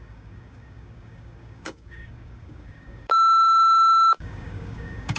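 A censor bleep: one steady high beep about a second long, covering an exclamation, with all other sound cut out beneath it. A click comes before it and a few sharp clicks about a second after it.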